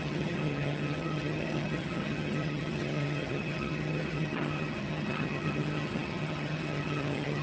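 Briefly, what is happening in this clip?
Steady rolling rumble of wheeled suitcases and footsteps along an airport jet bridge floor, over a constant mechanical hum.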